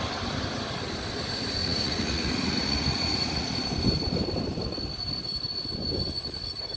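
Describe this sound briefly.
Passenger coaches of an InterCity train hauled by an EP09 electric locomotive rolling along the track, wheels rumbling and clattering, with a high, thin steady squeal from the wheels.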